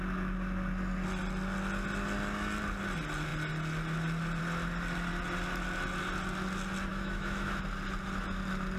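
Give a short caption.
Spec Racer Ford race car engine running hard at speed. Its pitch holds.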